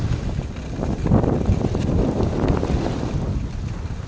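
Wind rushing over the microphone of a moving skier's camera, with skis sliding and scraping on groomed snow; the rushing swells louder for a couple of seconds about a second in.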